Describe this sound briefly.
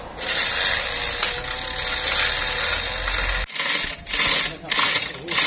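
Manual chain hoist being hauled to lift a heavy log: the chain rattles through the block and its ratchet clicks. First it comes as a continuous rasp.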